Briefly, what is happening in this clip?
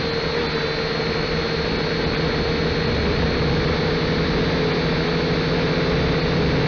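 Small drone's electric motors and propellers running in flight, heard loud from the onboard camera.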